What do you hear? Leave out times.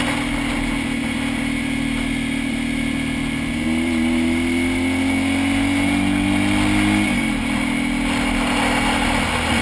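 Motorcycle engine running under way, with a steady rush of wind noise.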